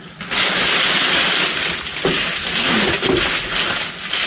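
Plastic bag rustling and crinkling as it is handled and pulled out of a wooden crate, with a few light knocks about two and three seconds in.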